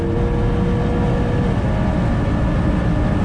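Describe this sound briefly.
A Porsche Cayman GT4's naturally aspirated flat-six, heard from inside the cabin at full acceleration on a race track.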